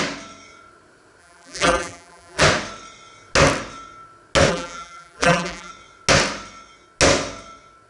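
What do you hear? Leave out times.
A stainless steel saucepan's bottom pounding a slice of raw meat flat on a wooden cutting board.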